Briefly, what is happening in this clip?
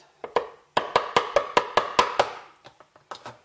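Knocks and clatter as the blender cup is handled, including a quick run of sharp taps.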